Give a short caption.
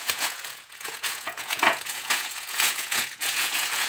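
Plastic mailer bag and the plastic wrapping inside it being crinkled and pulled open by hand.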